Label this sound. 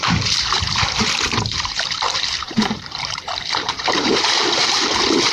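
water splashing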